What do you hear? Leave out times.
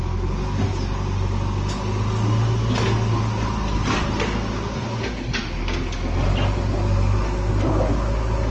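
Backhoe loader's diesel engine running, its low drone rising and falling with the load as it digs, with a few sharp knocks scattered through.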